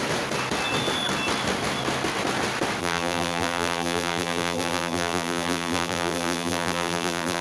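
Many large parade drums beaten with sticks in a fast, dense, unbroken rhythm.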